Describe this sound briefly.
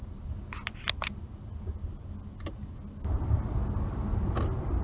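Car cabin noise heard through a dashcam: a steady low road and engine rumble at low speed.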